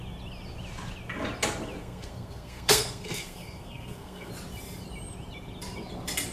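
Clicks and knocks of cups and objects being handled on a kitchen counter, the loudest about three seconds in, over a low steady hum. A small bird chirps in quick repeated notes during the first second and again around four seconds in.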